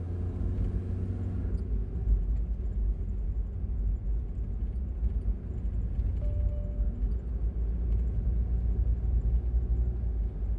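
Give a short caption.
Car driving along a road.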